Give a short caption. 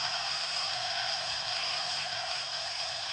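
Steady wind rush over a camera on a moving motorcycle, with the engine faint underneath.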